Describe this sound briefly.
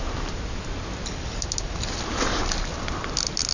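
Fishing reel ratcheting: several short bursts of rapid clicking, with lighter single ticks in between.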